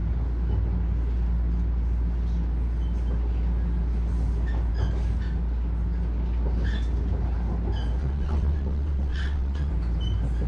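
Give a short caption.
Inside a TTC Line 1 Toronto Rocket subway car running at speed on surface track: a steady low rumble of wheels on rails, with a steady hum and scattered clicks and clacks.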